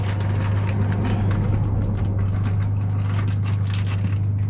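Soft rustling of a plastic zip bag and light irregular clicks as cooked pork cubes are emptied into a stainless steel pot and stirred, over a steady low hum.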